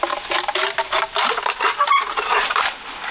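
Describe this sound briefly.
A large knife cutting green bamboo: repeated chops and scrapes of the blade as a bamboo pole end is shaved to a point.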